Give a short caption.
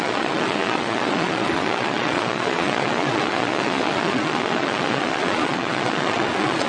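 Mountain stream and small waterfall rushing over rocks: a loud, steady rush of water.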